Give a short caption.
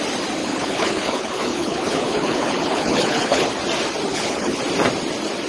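Strong wind of a sand and dust storm blowing in a steady rush.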